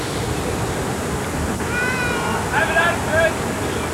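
Distant high-pitched shouts over steady outdoor noise on an old camcorder recording. The calls come about halfway through, one after another over a second or so.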